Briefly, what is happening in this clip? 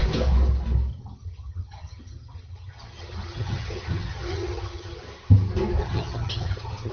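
Sea water surging into and draining out of a small rock cave at the water's edge, the cave 'breathing' with the swell: gurgling, sloshing water with low thuds.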